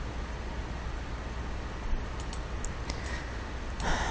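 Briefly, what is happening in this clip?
A few scattered sharp clicks of a computer mouse as the map is clicked and dragged.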